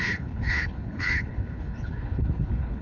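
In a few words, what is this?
crow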